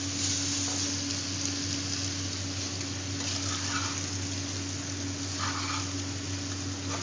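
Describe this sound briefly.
A metal slotted spatula stirring and tossing penne pasta in a nonstick frying pan, scraping and clicking against the pan.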